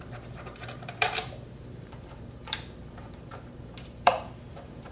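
Three faint, short clicks of a screwdriver and small metal screws being worked out of a small-engine blower housing, over a low steady room hum.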